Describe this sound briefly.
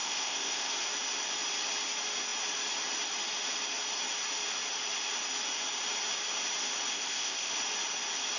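Small power tool running steadily while a wooden chopstick is ground to a point against an abrasive strip.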